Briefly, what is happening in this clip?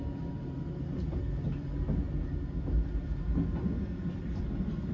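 Eizan Electric Railway electric train running along the track, heard from inside the front of the car: a steady low rumble of wheels and running gear.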